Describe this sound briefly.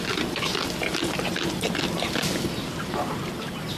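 A goat chewing and crunching as it feeds.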